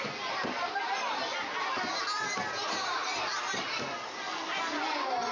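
Many young children chattering at once in a large hall: a dense, steady babble of overlapping voices.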